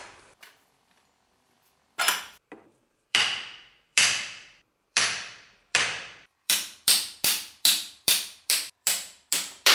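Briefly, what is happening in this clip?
Hammer blows driving the old wooden handle out of a rusty carpenter's axe head. A few scattered knocks and scrapes come first.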